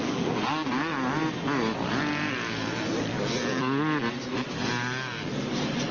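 Several motocross dirt bikes racing, their engines revving with a pitch that rises and falls again and again as the throttles open and close.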